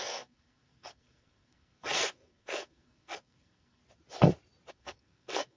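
Jagdterrier digging into a burrow with its teeth and muzzle, head down the hole: a string of short, irregular noisy bursts of snuffling and scraping at the soil, the loudest about four and a half seconds in.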